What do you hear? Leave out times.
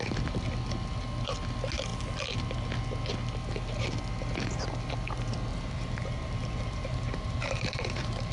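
A deer biting and crunching a hand-held carrot.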